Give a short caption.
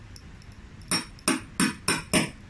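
Aluminium T-1000 claw replica tapped with a metal rod in quick runs of four or five taps, each with a short high metallic ring.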